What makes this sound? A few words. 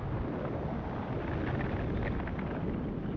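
wind noise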